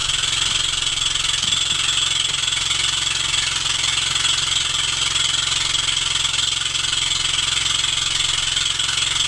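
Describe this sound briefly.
Inboard engine of a motorized bangka outrigger boat running steadily under way, with a constant rush of water and wind.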